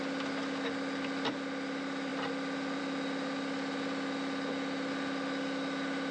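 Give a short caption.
A motor-driven machine runs at one steady pitch.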